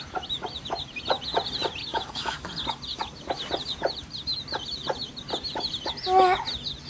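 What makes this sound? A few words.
chicken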